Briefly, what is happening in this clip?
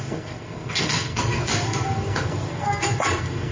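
Kitchen knife cutting bitter gourd on a wooden chopping board, giving irregular sharp knocks and clicks. Cut pieces are set into a stainless steel bowl with a clink.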